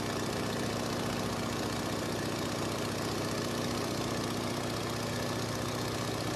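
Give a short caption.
Biplane's piston engine and propeller running steadily.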